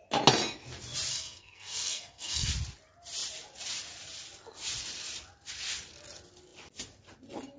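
Short straw hand broom sweeping ash and grit off a clay hearth and concrete floor: a series of brisk scratchy strokes, about one or two a second, starting about half a second in and growing fainter near the end.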